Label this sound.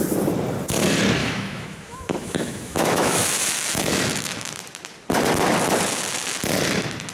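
fireworks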